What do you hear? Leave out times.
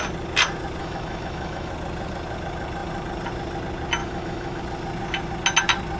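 Forklift engine idling steadily. Several short, sharp metal clinks sound over it.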